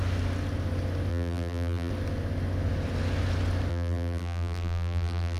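Sailing yacht's diesel engine running steadily under power in a calm: a low, even drone with a hiss of water and wind over it.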